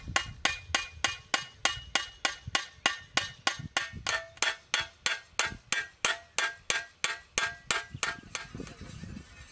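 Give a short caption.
Hammer peening a scythe blade's edge on a small hand-forged scythe anvil.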